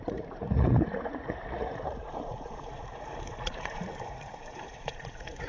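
Muffled underwater sound of the sea heard through a submerged action camera: water gurgling and rushing against the housing, with a low thump about a second in and louder splashing near the end.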